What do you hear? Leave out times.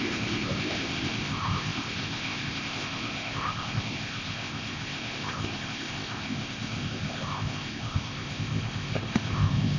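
Steady outdoor hiss with faint, irregular scraping ticks of a hand vegetable peeler stripping the skin off a cucumber.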